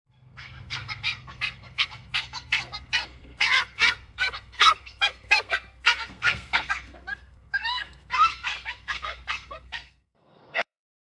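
Dhole (Asiatic wild dog) calling: a rapid run of short high-pitched calls, several a second, some rising and falling in pitch, over a low steady hum. The calls stop about nine and a half seconds in, and one more single call follows.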